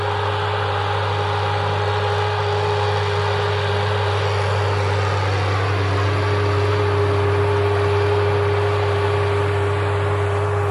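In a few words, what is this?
tractor engine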